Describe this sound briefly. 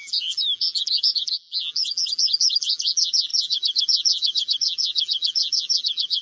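Small birds chirping rapidly and without a break, a dense chorus of short high chirps.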